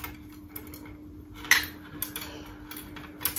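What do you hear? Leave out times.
Thin brass rods and small brass screws clicking and clinking against each other as they are handled and fitted together, in irregular clusters of light taps with some rustling. A faint steady hum sits underneath.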